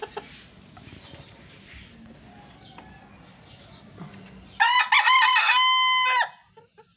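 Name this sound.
rooster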